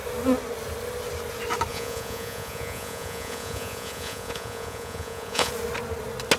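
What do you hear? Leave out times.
Honeybees buzzing in a steady hum around an open Apidea mini-nucleus hive.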